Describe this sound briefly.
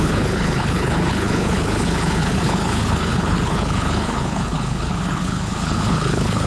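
Air ambulance helicopter running on the ground at takeoff power with its main rotor spinning: a steady rotor beat with a high-pitched whine held above it.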